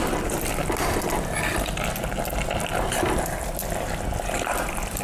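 Steel spoon stirring raw mutton, onions and a watery spice paste in a pressure cooker: a soft, wet squelching with a few light clinks of the spoon against the pot.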